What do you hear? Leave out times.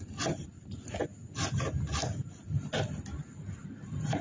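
Knife slicing shallots on a wooden cutting board: irregular sharp taps of the blade going through the bulbs and striking the board.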